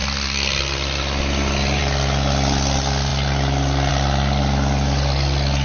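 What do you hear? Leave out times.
Tractor's diesel engine idling steadily close by, holding one even pitch, with a steady hiss of noise over it.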